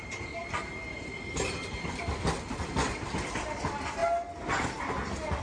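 Hiroshima Electric Railway 5100-series Green Mover Max low-floor tram pulling into the platform. From about one and a half seconds in, its wheels knock and click over the rail joints and pointwork above a steady rumble.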